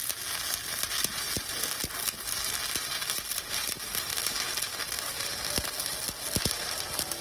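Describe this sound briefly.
Stick welding arc burning a 7018 electrode on a vertical-up weld: a steady crackle and sizzle dotted with frequent sharp pops. The arc is held short and tight, which keeps the spatter down.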